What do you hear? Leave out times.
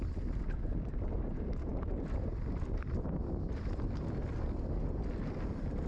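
Heavy wind buffeting on the microphone of a moving enduro dirt bike, a steady low rumble with the bike's engine buried underneath.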